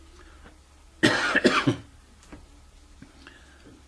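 A man coughs: a rough run of coughs lasting under a second, about a second in, followed by a few faint clicks.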